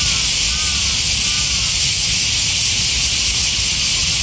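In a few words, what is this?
ambience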